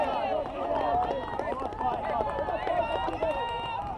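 Several high young voices shouting and calling over one another at once, the players calling during play in a children's football match.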